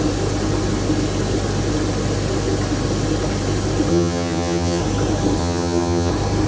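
Aquarium filtration running: a steady hum with bubbling, splashing water, unchanging throughout.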